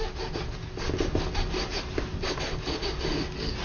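A kitchen knife slicing around a ripe Hass avocado, the blade scraping through the rind and around the pit in a quick series of small strokes.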